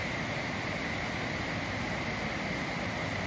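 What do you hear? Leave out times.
Waterfall on a mountain stream in high water: turbid water rushing and foaming down cascades of layered rock, a steady full rushing sound.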